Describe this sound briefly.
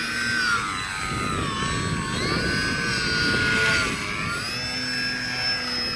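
Radio-controlled model airplane flying overhead.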